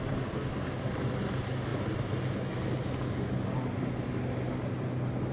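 A motor running steadily with a constant low hum, under an even rush of wind and water noise.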